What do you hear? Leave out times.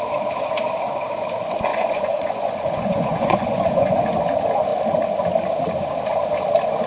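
Underwater sound of scuba divers breathing through their regulators.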